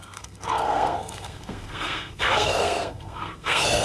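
Three breathy blows of a man's breath into a thin gelatin bubble held to his mouth, puffing it out. The gelatin shell is too floppy to hold its shape on its own.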